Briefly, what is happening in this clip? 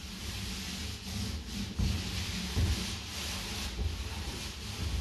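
Paint roller on an extension pole rolling paint onto a wall in repeated up-and-down strokes: a rubbing swish that swells and fades with each stroke.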